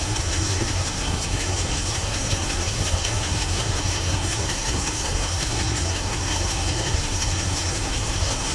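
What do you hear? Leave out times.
1976 Chevy Blazer's carbureted engine idling steadily.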